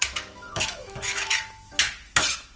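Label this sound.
stirring spoon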